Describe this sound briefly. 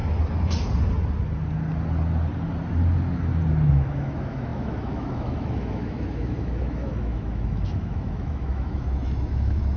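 City street traffic: cars driving past and the low engine rumble of a New Flyer D40LF diesel transit bus.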